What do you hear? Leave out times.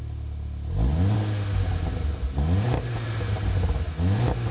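VW Golf VII GTI's 2.0-litre turbocharged four-cylinder engine running through a REMUS cat-back exhaust.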